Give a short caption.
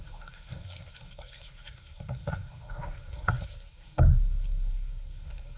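Kayak paddling: paddle blades dipping, splashing and dripping in the water, with several sudden loud thumps along the way.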